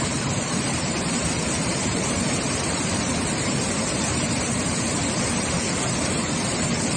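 Waterfall: water pouring over a rock ledge and splashing into a pool, a steady rush of water that is strongest in the high end.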